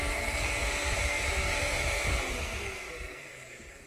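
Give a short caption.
Countertop blender motor running steadily at speed, chopping fresh herbs and salt with no liquid.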